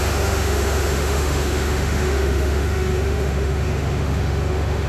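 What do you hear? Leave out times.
Heavy vehicle's engine pulling up a steep climb.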